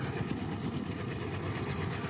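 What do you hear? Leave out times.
BNSF freight train running on the rails, a steady, loud noise with no break.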